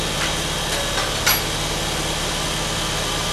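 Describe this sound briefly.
Farmall Super C's four-cylinder gasoline engine running, first underway on the road.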